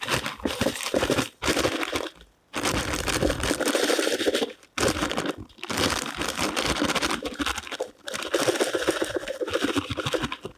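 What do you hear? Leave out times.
Plastic zip-lock bag of soaked couscous crinkling as it is handled and worked down into a plastic food pot.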